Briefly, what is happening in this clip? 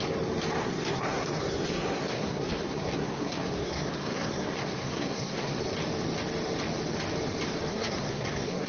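Haosheng HS-1400A roll-paper sheeting machine running.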